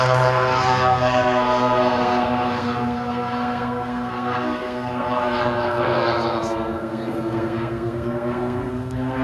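Twin DLE-35RA single-cylinder two-stroke petrol engines of a large model F7F Tigercat flying overhead: a steady drone whose pitch slides slowly down and then rises again. Near the end the sound pulses evenly as the two engines beat against each other.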